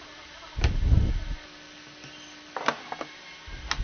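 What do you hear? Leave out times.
Compact trim router running at full speed with a steady high whine as its bit cuts into wood, guided along a sliding-rail jig.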